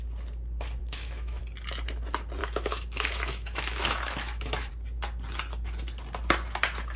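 A paper pouch crinkling and rustling in the hands as small tools and plastic bags are pushed back into it, with uneven crackles, busiest around the middle.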